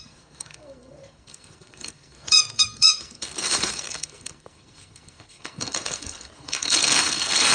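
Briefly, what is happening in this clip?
Rubber squeaky toy squeaking in short bursts as a pug puppy plays with it: single squeaks and quick runs of several, loud and high-pitched. Stretches of rustling and crinkling fall between them.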